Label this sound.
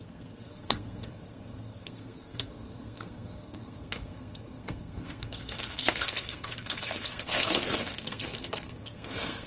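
card pack wrapper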